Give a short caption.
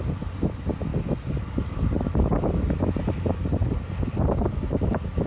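Wind buffeting the microphone in irregular gusts, over a low steady rumble.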